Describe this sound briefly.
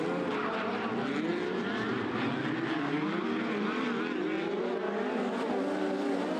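Several midget race cars running laps on a dirt oval, their four-cylinder engines overlapping and repeatedly rising and falling in pitch as the drivers accelerate and lift off the throttle.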